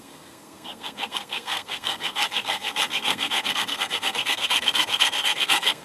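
Bahco Laplander folding saw cutting an angled notch into a wooden branch. Rapid back-and-forth strokes start about half a second in, grow louder, and stop abruptly shortly before the end.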